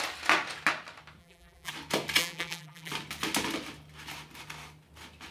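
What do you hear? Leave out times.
Gloved hands gripping and shifting a ceramic pot of succulents topped with masato gravel.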